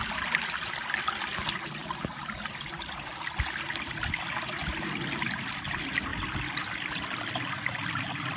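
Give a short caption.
A small stream trickling over rocks: a steady, even rush of water, with scattered faint ticks.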